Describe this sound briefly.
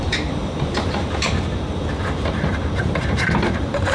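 Metal spatula working in cast iron skillets: a few light clicks and knocks against the pans.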